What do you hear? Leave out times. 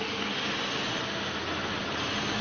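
Aquarium aerator running: a steady hiss of bubbling water with a low hum underneath.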